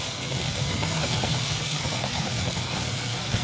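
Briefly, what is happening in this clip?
Sliced onions with cumin seeds and whole dried red chillies sizzling in hot oil in a non-stick wok, stirred with a silicone spatula, over a steady low hum. This is the onions being fried until translucent.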